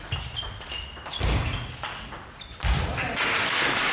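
Table tennis rally: the ball clicks off bats and table with short pinging rings, and two heavy thuds stand out. In the last second or so, applause breaks out from the crowd in the hall.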